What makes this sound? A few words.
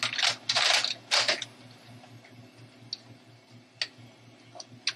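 handling noise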